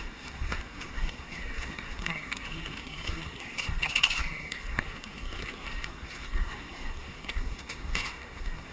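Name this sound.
footsteps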